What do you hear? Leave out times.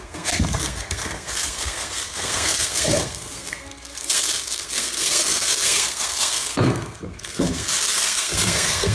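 Thin plastic bag crinkling and rustling as it is pulled off a stainless steel shaker bottle, in irregular bursts.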